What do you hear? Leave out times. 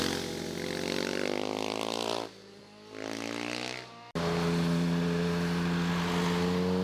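Motorcycle engines accelerating through a tight bend, their pitch rising.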